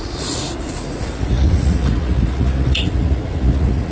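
Handling noise: low, uneven rubbing and bumping that grows louder about one and a half seconds in, with a single sharp click about three seconds in.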